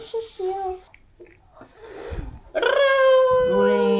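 A young child's long high-pitched squeal, held for nearly two seconds and falling slightly in pitch. A lower voice joins near the end.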